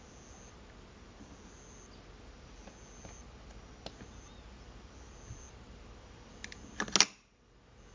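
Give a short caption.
Scattered sharp little clicks as small magnetic toy figures snap onto the magnet and onto each other.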